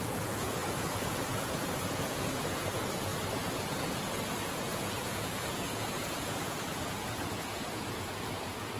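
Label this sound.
river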